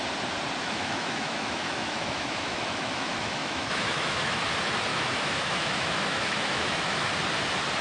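Small mountain-creek waterfall cascading into a pool: a steady rush of falling water, a little louder from about four seconds in.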